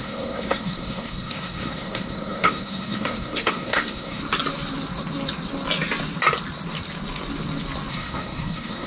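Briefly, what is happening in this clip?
Steady high-pitched chirring of crickets.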